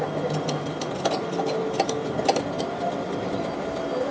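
Steady hum of machine-shop machinery with several sharp metal clinks and taps from a motorcycle mag rim being handled on a wheel-straightening press.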